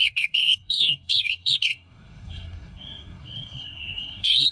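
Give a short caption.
Orange-headed thrush (anis merah) singing.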